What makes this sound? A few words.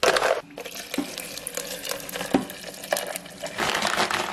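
water tap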